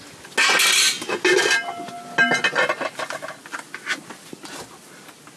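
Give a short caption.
A metal spoon scraping and clinking in a metal cooking pot and against a metal plate as food is dished out.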